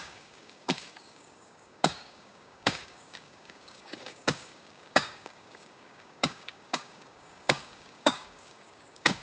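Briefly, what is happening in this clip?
Hatchet chopping into the dry branches of a dead conifer.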